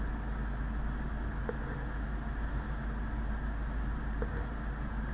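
Steady low hum and hiss of background noise, unchanging throughout, with a couple of faint ticks about one and a half seconds in and near the end.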